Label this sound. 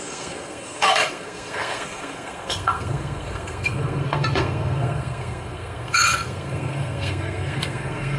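ladle and pan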